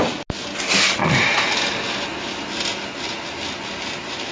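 A short knock, then a brief rustle about half a second in, followed by low, steady room tone.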